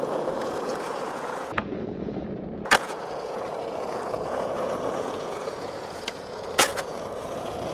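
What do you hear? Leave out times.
Skateboard wheels rolling on rough asphalt with a steady grinding hum, broken by several sharp knocks from the board.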